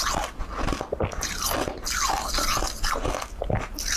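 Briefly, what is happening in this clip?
Close-miked crunching of frosted pink ice balls bitten and chewed in the mouth: a fast, uneven run of crisp cracks and grinding.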